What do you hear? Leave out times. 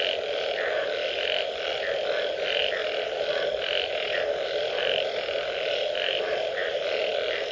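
A dense chorus of many frogs calling together: a continuous croaking drone underneath, with a crowd of higher, quickly repeated calls overlapping on top.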